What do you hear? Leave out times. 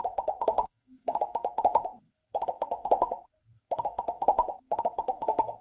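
Ratchet screwdriver clicking in about ten short bursts with pauses between, one burst per return stroke, as a screw is driven in to fix a switch board to the wooden post.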